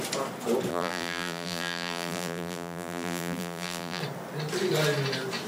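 Low, indistinct chatter of several people talking quietly in a small room, with scattered murmured words.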